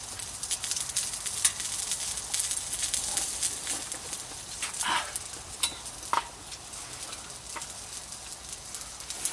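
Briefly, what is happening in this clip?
Pork belly sizzling on a hot iron grill plate: a steady hiss of frying fat with frequent sharp pops and spatters.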